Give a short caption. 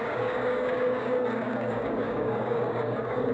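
A large concert audience applauding and stirring in a dense, steady wash, heard through an old, narrow-band recording, with a few faint brief instrument notes from the orchestra.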